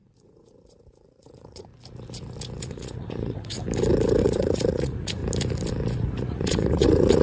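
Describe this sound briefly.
White cat purring steadily.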